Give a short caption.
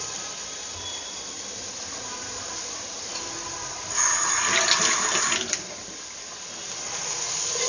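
Cauliflower and carrot pieces sizzling in hot oil in a nonstick pot as they are stir-fried with a wooden spatula.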